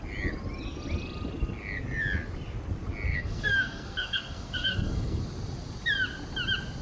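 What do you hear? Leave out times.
Recorded wild toucan calls played one species after another.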